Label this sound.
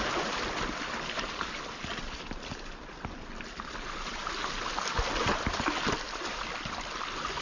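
river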